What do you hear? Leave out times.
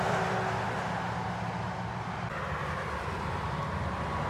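Semi-trailer trucks passing at highway speed on a motorway.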